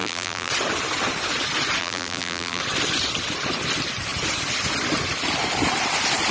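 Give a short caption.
Sea waves washing along a beach, a steady rushing wash, with wind buffeting the microphone.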